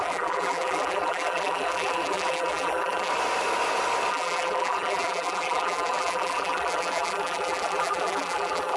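Homemade vacuum cleaner running steadily: a small motor and fan with a constant whine and air rush, while its hose nozzle sucks up loose foam pellets.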